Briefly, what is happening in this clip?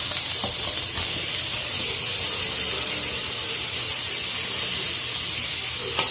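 Carrot slices sautéing in hot oil in a non-stick frying pan, a steady sizzle.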